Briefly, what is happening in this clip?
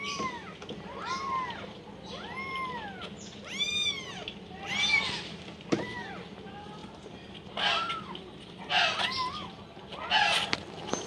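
Kitten mewing.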